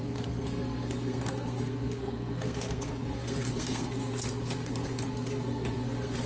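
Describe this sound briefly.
Comic book in a clear plastic sleeve being handled and turned over: faint crinkling and rustling of the plastic, in scattered bursts, over a steady low hum.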